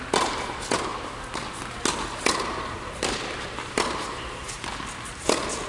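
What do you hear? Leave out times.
Tennis balls struck by a racket and bouncing on a hard indoor court in a rally.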